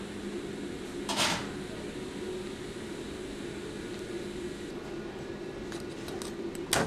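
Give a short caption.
Steady hum of a commercial kitchen's ventilation.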